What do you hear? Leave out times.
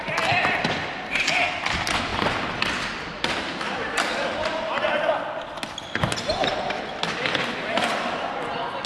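Ball hockey play on a hardwood gym floor: plastic sticks clacking and the ball knocking against the floor and sticks, many sharp knocks throughout, echoing in the hall, with players' voices calling out between them.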